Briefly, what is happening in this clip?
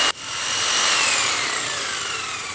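Small electric motor of a popsicle-stick toy airplane spinning its propeller.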